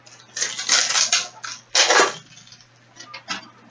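Trading cards and their opened pack wrappers being handled, making a burst of crinkling and rustling about half a second in and a shorter one about two seconds in. A few light clicks follow near the end.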